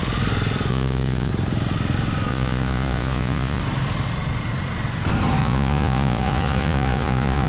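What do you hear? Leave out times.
Street traffic: motorcycles and motorized tricycles running and passing, with engine noise throughout.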